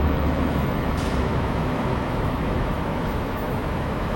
Sec., Dongmen Rd., East Dist., Tainan City - Train traveling through
Next to the railway, Traffic sound, Train traveling through
Zoom H2n MS+XY